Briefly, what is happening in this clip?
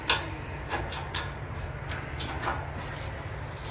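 Steady high-pitched insect trill, likely crickets, under a low outdoor rumble, with a few scattered light knocks and rustles.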